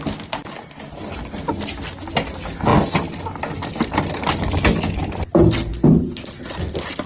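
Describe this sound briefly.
Firewood branches being handled in and against a metal wheelbarrow: a run of wooden knocks and thunks.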